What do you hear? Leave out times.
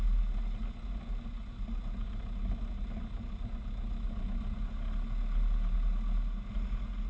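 Robin DR400's piston engine and propeller running steadily at taxi power, heard from inside the cockpit.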